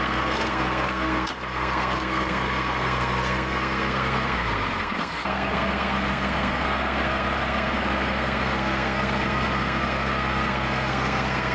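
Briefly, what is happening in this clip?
Heavy diesel engines of a ten-wheel dump truck and a tracked excavator running steadily under load.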